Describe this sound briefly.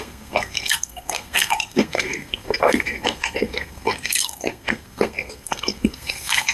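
Close-miked mouth sounds of a mouthful of sushi and fish roe being chewed: a continuous run of irregular wet clicks, smacks and crunchy pops.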